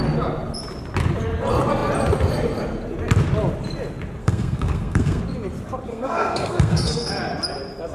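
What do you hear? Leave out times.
Basketball dribbling and bouncing on a hardwood gym floor during a pickup game, a run of short, sharp thuds, mixed with the indistinct voices of players in a large gym.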